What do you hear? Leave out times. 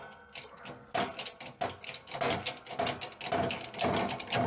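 Shop press pushing the spindle shaft out of a mini lathe headstock casting.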